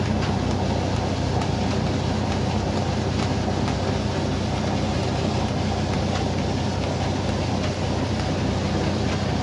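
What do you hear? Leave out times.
Belt-driven pulverizer flour mill (atta chakki) running steadily while grinding grain into flour.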